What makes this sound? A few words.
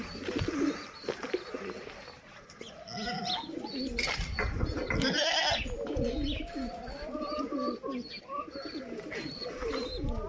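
pigeon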